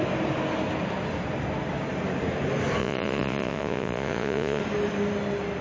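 Ten-wheel Ashok Leyland lorry's diesel engine running, heard from inside the cab as the truck moves slowly. There is a steady rumble of engine and cab noise, with faint engine tones that shift a little in pitch.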